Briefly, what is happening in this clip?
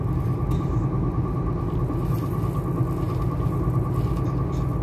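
Vehicle engine and road rumble heard from inside the cab while driving, steady throughout.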